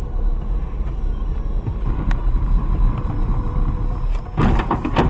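Road and engine rumble inside a moving car, picked up by a dashcam microphone. Near the end come two loud crashes about half a second apart: a collision with a car that has cut in just in front.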